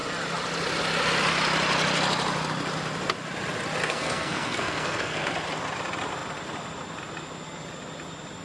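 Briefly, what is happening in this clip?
A motor vehicle passing by.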